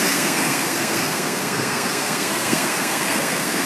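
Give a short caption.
Wind-driven waves breaking and washing over a rocky shore: a steady rush of surf, with wind buffeting the microphone.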